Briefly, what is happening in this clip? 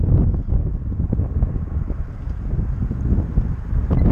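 Wind buffeting the microphone, a loud low rumble that swells and eases in gusts.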